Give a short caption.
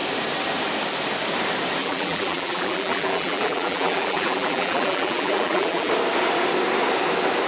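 R62A subway train pulling out of an underground station.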